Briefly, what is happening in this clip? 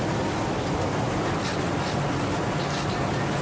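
Steady din of a garment sewing workshop: industrial sewing machines running together under a constant low hum.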